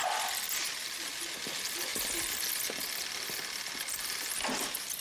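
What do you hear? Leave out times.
A few knocks and clicks from a reel-to-reel tape deck being handled, its controls and reels worked by hand, over low room noise.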